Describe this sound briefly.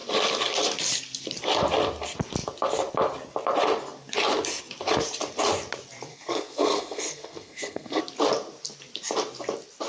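Pug eating from a plastic food bowl.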